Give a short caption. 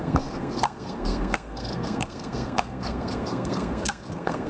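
Thick slime being poked, stretched and pressed by fingers, giving sharp clicking pops over a steady soft wet sound.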